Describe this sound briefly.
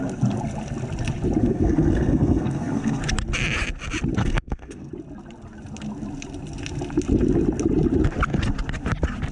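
A scuba diver breathing underwater through a regulator.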